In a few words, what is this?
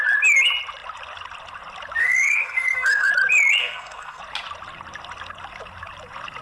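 songbird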